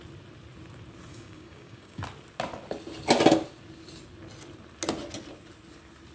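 Metal kitchen utensils clinking and knocking against pots and the steel stove top: a few separate clatters, the loudest about halfway through, over a low steady hum.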